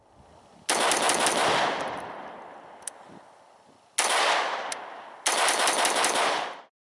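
An AR-15 rifle in 5.56 fitted with a Battlecomp muzzle brake/compensator firing in rapid strings of shots. There are three quick strings: one about half a second in, one past halfway and one near the end. The first two ring out as they fade, and the last cuts off abruptly.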